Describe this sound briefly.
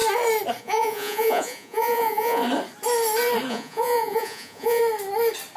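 A toddler's voice letting out a rhythmic string of short, high, steady-pitched 'aah' calls, about ten of them, while bouncing on a Rody inflatable hopping pony.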